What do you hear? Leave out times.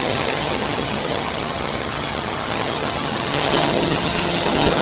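Ocean surf rushing steadily.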